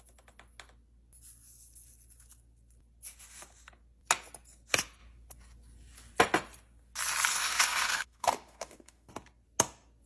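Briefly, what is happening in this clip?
Sounds of making an iced coffee by hand.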